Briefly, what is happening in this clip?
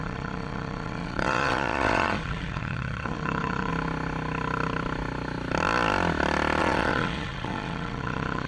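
Honda XRE 300's single-cylinder four-stroke engine running under way, its note rising and falling with the throttle.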